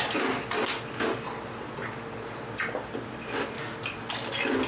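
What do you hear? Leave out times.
Ice being crunched and chewed in mouthfuls, with a plastic spoon clicking and scraping against the ice in a cup between bites.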